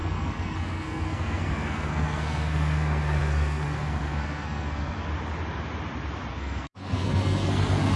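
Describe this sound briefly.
Road traffic: cars and trucks running along a multi-lane expressway, a steady rush of tyres and engines with a low hum underneath.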